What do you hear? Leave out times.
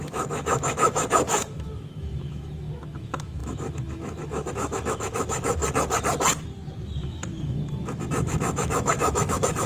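Hand-held hacksaw blade sawing shallow oil grooves into the skirt of an aluminium Yamaha Vega ZR motorcycle piston, in short bouts of quick strokes with brief pauses between.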